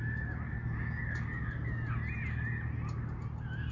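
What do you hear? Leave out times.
A flock of birds calling over each other, a continuous chatter of many short chirps that sweep up and down in pitch, over a steady low hum.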